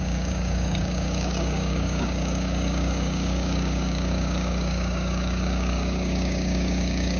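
Small engine idling steadily, an even low hum that does not change pitch, with a few faint knocks of buckets and packets being handled.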